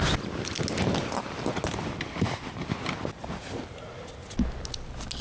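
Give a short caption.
Tent fabric and camping gear rustling and crinkling as they are handled.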